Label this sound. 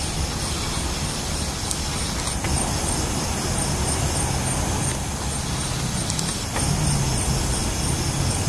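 cricket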